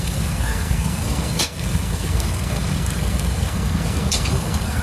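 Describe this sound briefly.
Metal spatula scraping and tapping on an iron dosa griddle as sauce is spread over the dosa. A few sharp clicks.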